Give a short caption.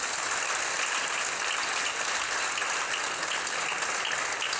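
Audience applauding.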